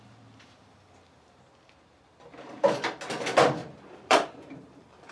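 After a quiet start, a couple of seconds of clattering and knocking as hard objects are handled, with one sharp knock standing out, then a few light clicks near the end.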